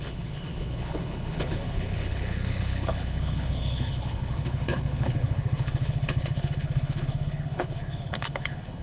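Engine of a passing motor vehicle, a low rumble that swells over several seconds, is loudest a little past the middle and fades near the end. A few sharp clicks come near the end.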